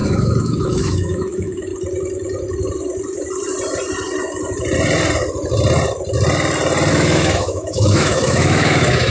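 Motorcycle engine running, with the revs rising and falling several times in the second half as the bike pulls away.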